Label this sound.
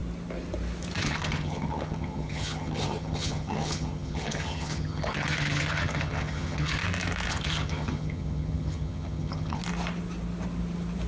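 dog chewing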